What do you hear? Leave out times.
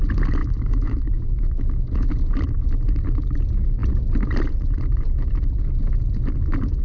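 In-cab road noise of a Chevrolet Colorado ZR2 pickup driving a gravel dirt road: a steady low rumble from the tyres and running gear, with a constant patter of small clicks and rattles.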